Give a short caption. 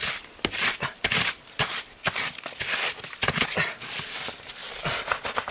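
Bare hands scooping and packing wet mud and stones, a string of irregular short scrapes and squelches.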